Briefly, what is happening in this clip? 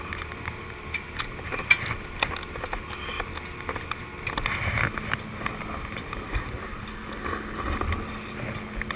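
Snowboard scraping and shuffling on packed snow.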